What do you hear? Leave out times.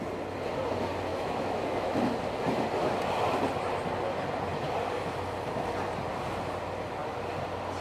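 Nankai 2000 series electric train, with Hitachi early GTO-VVVF inverter drive, running at speed and heard from inside the car: a steady rumble of wheels on the rails over a low steady hum.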